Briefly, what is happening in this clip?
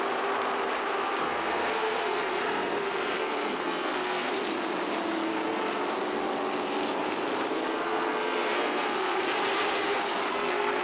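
Pack of Pro Truck race trucks' V8 engines running at racing speed around a short oval, a continuous drone whose pitch rises and falls as they go through the turns.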